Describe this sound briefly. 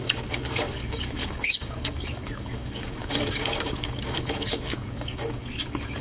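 Small parrots in an aviary, budgerigars and lovebirds, giving scattered faint chirps.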